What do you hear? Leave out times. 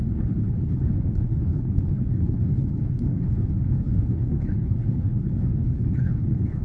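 Steady in-cabin rumble of a Boeing 787-9 Dreamliner in its climb after takeoff: engine and airflow noise from its Rolls-Royce Trent 1000 turbofans.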